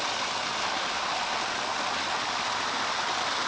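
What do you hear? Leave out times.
Water from a garden hose pouring steadily into a Cuben fiber pack liner as the sack fills, a constant rushing splash.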